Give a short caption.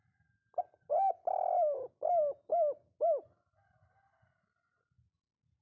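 Spotted dove cooing.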